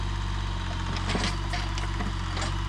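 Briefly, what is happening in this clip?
Yanmar YB25 mini excavator's diesel engine running steadily as it digs.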